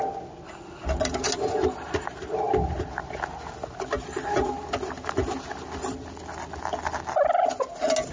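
Domestic chickens clucking in short, repeated calls, with a louder call shortly before the end.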